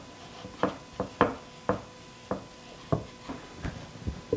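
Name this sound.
handling noise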